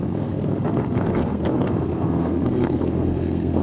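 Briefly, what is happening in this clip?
Supermoto motorcycle engine running while riding, picked up close by a camera mounted on the bike.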